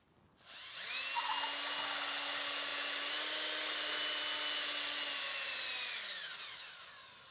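Cordless drill spinning a reverse pilot bit through the bore of a cork rod grip, reaming it out to 3/8 inch. The drill starts up about half a second in with a rising whine, runs steady with a hiss over it, then winds down near the end.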